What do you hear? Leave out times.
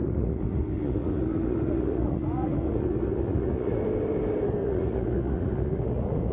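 Honda XR 200's single-cylinder four-stroke engine running under way, its pitch rising and falling with the throttle, under heavy wind rush on the microphone.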